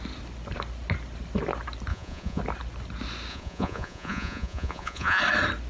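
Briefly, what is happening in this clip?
Small wet mouth clicks and lip smacks, scattered through the quiet.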